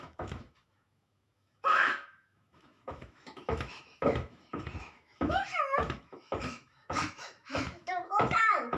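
A young child babbling and vocalizing without clear words, in short bursts, with the pitch sliding up and down around the middle and again near the end.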